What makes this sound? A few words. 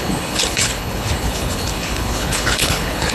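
handling noise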